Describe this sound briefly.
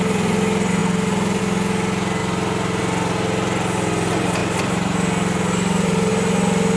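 Small gasoline engine of a Kymron RH14G 1-ton mini excavator running steadily while the machine digs.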